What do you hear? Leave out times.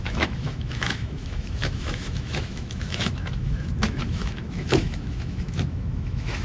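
Brown masking paper crinkling and rustling as it is handled and blue painter's tape being peeled off a car door, in a run of irregular crackles and sharp ticks over a steady low background rumble.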